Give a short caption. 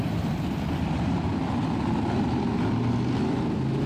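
Sport motorcycle engines running and revving on a city street, mixed with passing car traffic.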